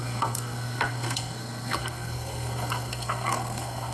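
Omega cold-press juicer running, its slow auger crushing pineapple chunks. A steady low motor hum with irregular sharp cracks and crunches as the fruit breaks up, several in the first two seconds and softer crackling after.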